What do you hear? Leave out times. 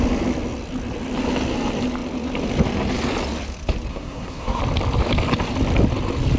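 Mountain bike descending a rough downhill trail: wind buffeting the camera microphone over the rumble of knobbly tyres on dirt and rocks, with frequent knocks and rattles from the bike.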